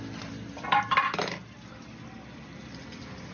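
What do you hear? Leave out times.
Metal parts of a truck air brake pedal valve clinking and rattling as they are handled and fitted together by hand.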